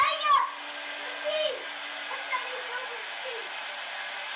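Hair dryer blowing steadily with a steady hum, holding a balloon up in its airstream, then switched off suddenly near the end. A young child's voice squeals over it in the first second and again in the middle.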